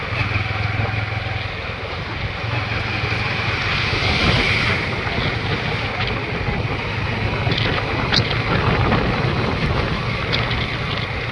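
Wind rushing over the microphone during a ride, over the steady low drone of a motorcycle engine running under way.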